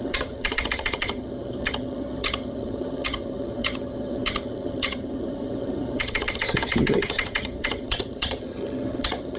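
Push-buttons on the keypad of an Amplitrex AT1000 tube tester clicking as they are pressed to set up a tube test. Single presses come about every half second, with quick runs of rapid clicks about half a second in and again about six and a half seconds in, over a steady hum.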